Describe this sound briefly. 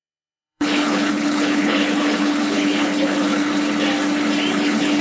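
Coolant system running: white oil splashing steadily out of flexible segmented coolant hoses onto a metal lathe, over a steady machine hum.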